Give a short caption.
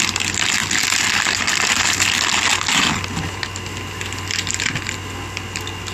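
Plastic instant-noodle packet crinkling and rustling in the hands as it is handled and opened and its sachets are taken out, in several stretches with a short lull in between. A faint steady low hum sits under the later rustling.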